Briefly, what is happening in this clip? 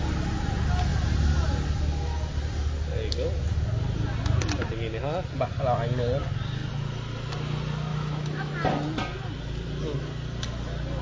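A roasted chicken being cut up on a wire rack, giving a few sharp clicks, over a steady low rumble and background voices at an outdoor food stall.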